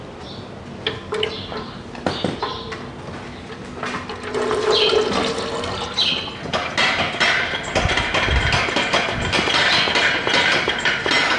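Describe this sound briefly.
Gear oil draining from a manual gearbox's drain hole into a steel basin.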